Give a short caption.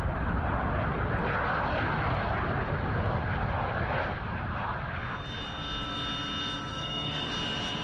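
Twin-turbofan business jet (IAI Astra SPX / Gulfstream G100, Honeywell TFE731 engines) running on approach with a steady rumble.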